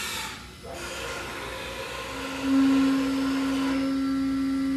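Haas UMC-750 five-axis CNC mill starting its program dry, without coolant: a short hissing rush in the first second, then the spindle coming up to speed about two and a half seconds in and running with a steady, even whine.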